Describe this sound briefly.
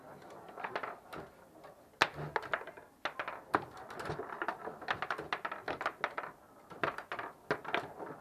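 Foosball table in play: rapid clacks and knocks of the ball, rods and plastic players, coming in flurries with short lulls.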